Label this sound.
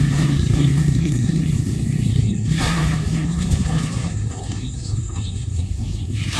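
water splashing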